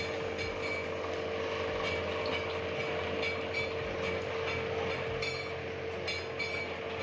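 A steady mechanical hum over a rushing noise, broken by irregular sharp metallic clinks about twice a second.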